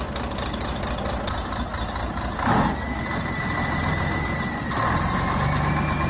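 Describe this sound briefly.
A heavy diesel truck engine starts and runs steadily.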